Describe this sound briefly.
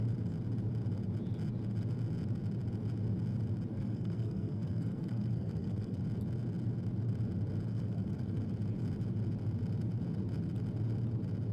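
Steady, loud low-pitched engine and airflow noise inside the cabin of an Airbus A330-200 climbing out after takeoff.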